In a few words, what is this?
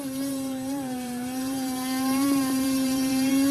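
RC airplane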